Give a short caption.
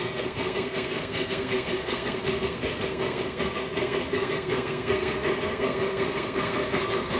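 Narrow-gauge forest-railway steam locomotive working toward the listener, its rapid exhaust chuffs slowly growing louder.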